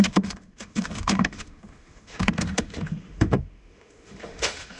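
Hands rummaging in a cooler in a jon boat: plastic lid and gear knocking and rattling in irregular bunches of sharp clicks, the last a single knock near the end.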